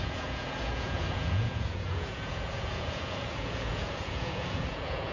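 Scania truck's diesel engine running hard in a burnout, tyres spinning, with a loud, steady, noisy rush and a brief swell in level about one and a half seconds in.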